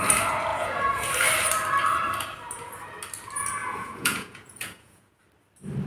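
A young child's wordless vocalizing, pitched and wavering, for about two and a half seconds, then softer voice sounds and a few light knocks.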